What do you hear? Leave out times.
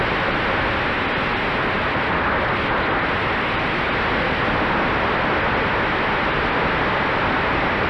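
Steady rush of wind over the onboard camera of an electric RC model plane (E-flite F4U Corsair) in flight, with a faint steady tone from its spinning propeller and motor.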